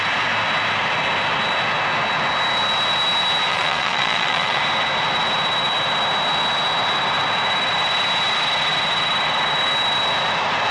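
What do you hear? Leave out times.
A Boeing 767's twin General Electric CF6-80C2 turbofans running at taxi power as the airliner rolls past: a steady loud jet rush with a high whistling tone over it.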